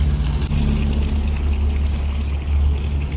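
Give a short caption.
Low, steady rumble of a moving vehicle, with a hum that fades in and out.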